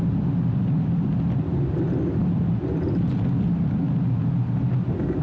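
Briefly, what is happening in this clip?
Roller coaster train running along its steel track, a steady low rumble of wheels on the rails with occasional small clacks.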